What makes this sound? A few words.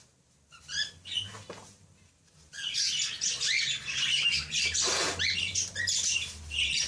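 parakeet wings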